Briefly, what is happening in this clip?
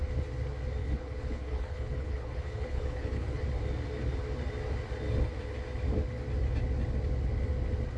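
Scania N230 bus's five-cylinder diesel engine running as the bus drives, a steady low drone with a steady whine over it and scattered rattles.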